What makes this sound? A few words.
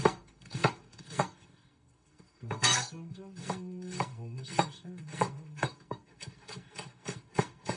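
knife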